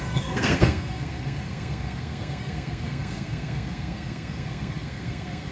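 Interior of an Alstom Citadis Spirit light-rail car standing at a station: a steady low hum with a faint constant whine, and a brief loud rush of noise about half a second in.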